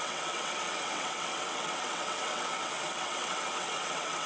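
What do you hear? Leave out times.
MAPP gas hand torch burning with a steady, even hiss, its flame held on a brass fitting to melt the old solder joint so the copper line can be pulled apart.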